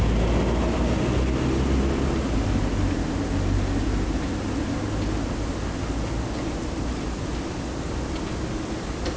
Berlin: Vermessungspunkt Maybachufer / Bürknerstraße - Klangvermessung Kreuzkölln ::: 16.12.2010 ::: 01:23
Berlin, Germany, 16 December 2010